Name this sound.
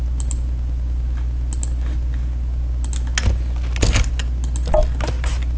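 computer keyboard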